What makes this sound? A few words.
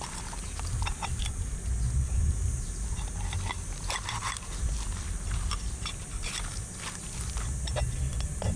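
fish scaling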